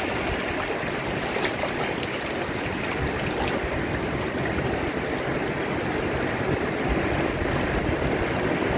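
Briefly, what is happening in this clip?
Shallow sea water washing and trickling over flat rocks and sand at the water's edge: a steady, even rush of moving water with small splashes.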